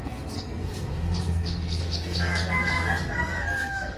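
A rooster crowing once, a long call of about a second and a half that drops in pitch at the end, over a low steady hum.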